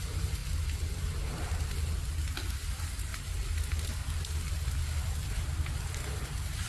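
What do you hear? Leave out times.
Marinated chicken sizzling on a charcoal barbecue grill, a steady sizzle with scattered sharp crackles, over a steady low rumble.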